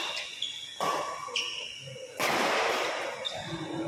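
Badminton rally on an indoor court: sharp racket strikes on the shuttlecock and short shoe squeaks on the court floor. About two and a half seconds in comes the loudest sound, a hard smack that rings out in the hall for about a second.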